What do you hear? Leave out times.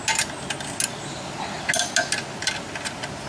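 Hands adjusting the aluminium frame and handle clamp of a chainsaw log mill.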